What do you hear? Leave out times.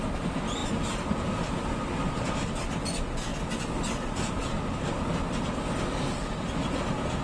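Steady drone of a Hino RK coach running at highway speed, heard inside the cabin: engine and road rumble with light rattling.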